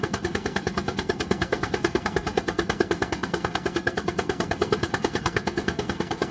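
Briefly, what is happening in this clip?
Baker Uniflow steam traction engine working hard under load on a Prony brake, its exhaust beating in a fast, even rhythm without a break.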